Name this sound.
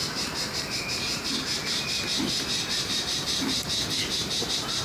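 cricket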